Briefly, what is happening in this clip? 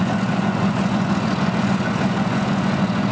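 Leopard 2 main battle tank's MTU V12 diesel engine running at low revs as the tank creeps along railway flatcars.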